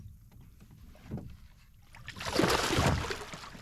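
A large hooked fish thrashing at the surface beside a small boat, with a small splash about a second in and one loud splash lasting about a second from about two and a half seconds in.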